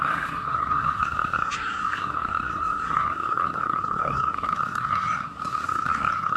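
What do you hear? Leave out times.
Chorus of frogs calling.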